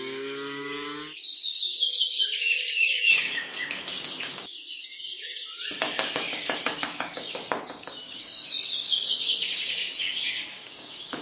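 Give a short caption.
Cattle mooing over and over, long drawn calls that bend in pitch.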